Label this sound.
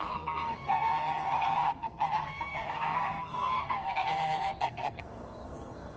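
goose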